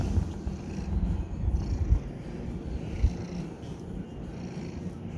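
Domestic cat purring steadily, close to the microphone while being stroked.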